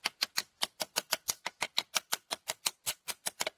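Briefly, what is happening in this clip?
Steel screwdriver working against the metal housing and stator of a disassembled electric motor: scattered taps and knocks.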